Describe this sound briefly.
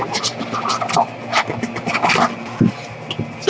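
Hands handling and opening a small cardboard trading-card box: a scattered series of light taps, clicks and cardboard scrapes.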